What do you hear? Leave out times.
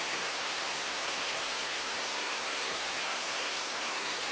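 Intense rain falling steadily on the leaves of mango and papaya trees, a constant even hiss with no separate drops or gusts standing out.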